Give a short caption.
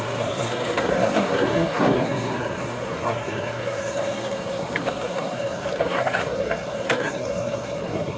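JCB 3DX backhoe loader's diesel engine running steadily under working load.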